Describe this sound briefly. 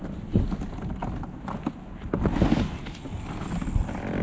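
Irregular knocks and thumps aboard a fishing kayak, over a low rumble of wind on the microphone.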